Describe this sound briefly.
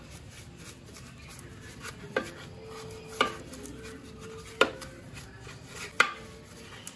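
Hand brush scrubbing the inside of a degreaser-soaked metal engine valve cover, the bristles rasping steadily, with several sharp knocks as the brush strikes the cover.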